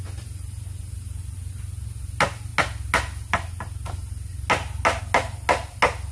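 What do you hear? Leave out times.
Pieces of hollow bamboo knocking together as they are fitted into a bamboo wall.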